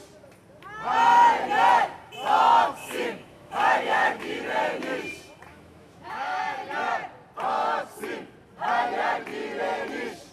People are showing their indignation about the police brutality during the Gazi park event, several people are still into coma due to abuse of violence.
Beyoğlu/Istanbul Province, Turkey, August 2013